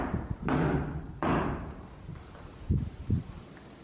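Three sharp knocks about two-thirds of a second apart, rapped on a wall or door in an empty room and echoing after each one. They are followed near the end by two soft, low thuds.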